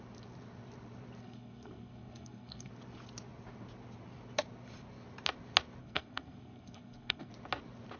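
Hot lard in a skillet spitting after a bacon-wrapped chicken roll is laid in: scattered sharp pops, a few faint ones and then a quick run of louder ones about halfway through. A steady low hum sits underneath.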